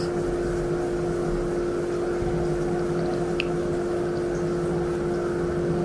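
Electric hand mixer running at a steady speed, a constant hum as its beaters whisk egg whites and sugar toward a meringue.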